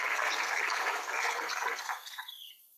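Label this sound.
audience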